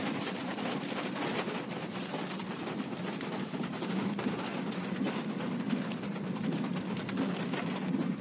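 Car cabin noise while driving in heavy rain: a steady engine and road rumble with raindrops ticking on the roof and windscreen.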